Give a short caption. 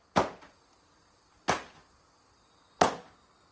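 A doormat being beaten to knock the dust out.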